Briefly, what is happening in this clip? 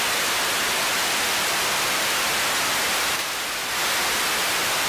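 Loud, steady hiss of analog television static from a CRT set showing snow on a dead channel.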